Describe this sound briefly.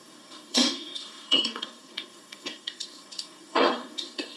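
Metal cupping spoons clinking against ceramic cupping bowls while the crust and grounds are cleared from the surface of the cupped coffee.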